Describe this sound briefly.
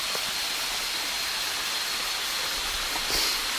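Thin flow of a dry-season waterfall running down its rocks: a steady rush of water, with little water coming down. A faint thin high tone is held above it throughout.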